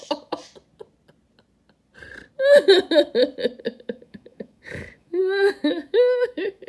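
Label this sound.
laughter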